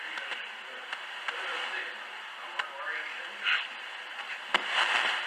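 Thin, hissy sound from a church sound system, with faint, indistinct voices and a few small clicks. A sharp knock comes just before four and a half seconds in.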